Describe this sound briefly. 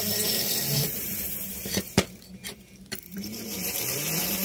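Small handheld rotary tool with a fine bit grinding the aluminium of a scooter engine crankcase, scuffing the surface so filler will grip.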